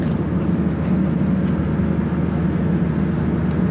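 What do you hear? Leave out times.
River car ferry's engine running steadily under way, a low even drone.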